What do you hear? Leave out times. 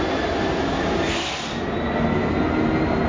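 DB Cargo Class 66 diesel locomotive hauling a loaded freight train past at close range, its two-stroke V12 engine running under the rumble of the wagons' wheels on the rails. A thin, steady wheel squeal sits over the rumble.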